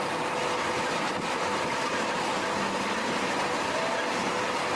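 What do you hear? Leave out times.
John Deere 7530 tractor's six-cylinder diesel running steadily under load as it pulls a Claas Quadrant 2100 square baler, the baler's drive and pickup running with it in one continuous mechanical din with a steady hum.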